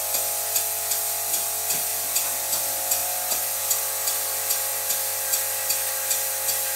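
Stuart Victoria model mill engine running slowly on compressed air, ticking evenly about two and a half times a second. Under it runs the steady whine and hum of a 'silent'-type air compressor, an annoying noise that is louder than it should be for such a machine.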